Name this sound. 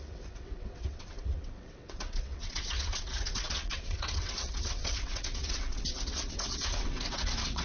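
foil wrapper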